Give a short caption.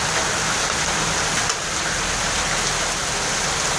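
Steady hiss throughout, with a few light clicks and knocks of a plastic LED light housing being handled and pressed together.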